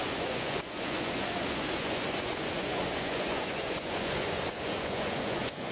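Jog Falls in heavy monsoon flow: a loud, steady rush of falling water that dips briefly twice.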